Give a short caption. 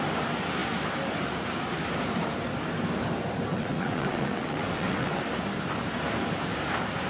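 PET bottle washing and recycling machinery running, with shredded plastic flakes tumbling through drums and being thrown against a steel chamber wall: a loud, steady rushing noise.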